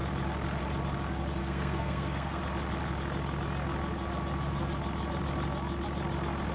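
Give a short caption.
Robinson R44 Raven II helicopter running steadily on the ground, its Lycoming IO-540 six-cylinder flat engine and main rotor at an even idle with a constant drone.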